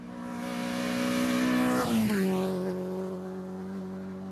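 A rally car at full throttle approaching and passing by, its engine note loudest and dropping in pitch as it goes past about two seconds in, then holding a steady lower note as it pulls away.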